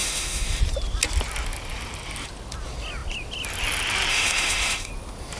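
Handling noise from a baitcasting rod and reel, with one sharp click about a second in, over a low wind rumble on the microphone.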